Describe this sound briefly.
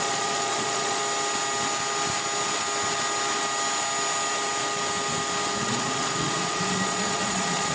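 Simoniz 1800 PSI electric pressure washer running steadily: a constant motor-and-pump whine made of several steady tones under the hiss of the high-pressure jet spraying dirt off concrete.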